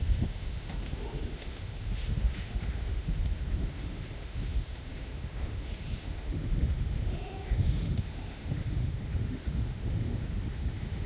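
Wind rumbling and buffeting on the microphone, with faint voices of people talking in the background.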